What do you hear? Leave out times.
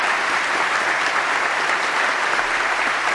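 A large audience applauding.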